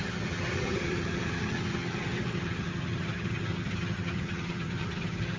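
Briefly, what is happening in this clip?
Heavy stump-grinding equipment's engine running at a steady speed, a constant loud hum that neither revs up nor dies down.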